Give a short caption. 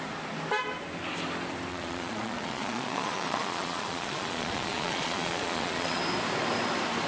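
Busy street traffic with trolleybuses and cars passing.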